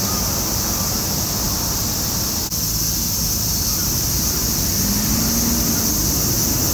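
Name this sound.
cicadas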